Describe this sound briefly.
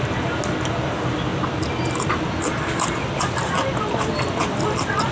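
Close-miked chewing of a mouthful of masala Maggi noodles: soft, wet mouth clicks and lip smacks at an irregular pace.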